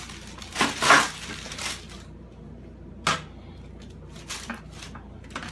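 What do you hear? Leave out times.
Irregular clattering of a metal tray and rustling of its paper lining as gloved hands knead and fold a lump of hot, softened plastic from melted grocery bags.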